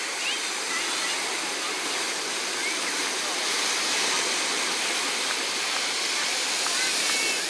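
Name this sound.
ocean surf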